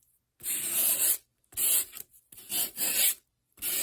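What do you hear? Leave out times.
Small piece of sandpaper rubbed by hand along the edge of a ditch cut into pink foam board, in about six dry scratchy strokes of varying length with brief pauses, rounding the cut edge off.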